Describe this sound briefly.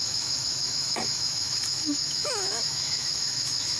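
Steady, high-pitched insect chorus with a fast pulsing shimmer.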